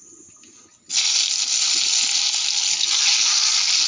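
Brinjal slices sizzling in hot oil in a kadai, the sizzle starting suddenly about half a second in as the slices go in and holding steady: the slices are being half-fried.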